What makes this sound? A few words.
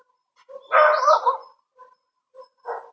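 dog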